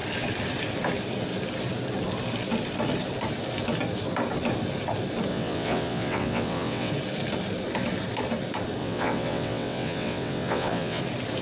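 A wooden spatula stirring bamboo shoots and water chestnuts in a saucepan, scraping and tapping irregularly against the pan over a steady hiss as they cook.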